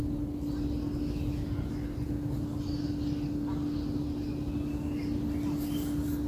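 Outdoor background: a low rumble with a steady hum that cuts off near the end.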